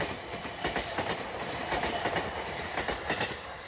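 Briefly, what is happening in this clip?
JR East E233 series 3000 electric multiple unit passing while accelerating, its wheels clicking over the rail joints in a fast, steady clickety-clack of paired beats.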